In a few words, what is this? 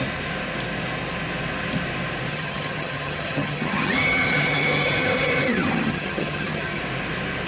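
laser engraver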